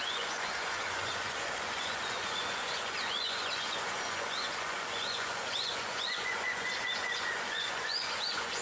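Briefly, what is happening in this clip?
Small birds chirping and calling in frequent flurries of short quick notes.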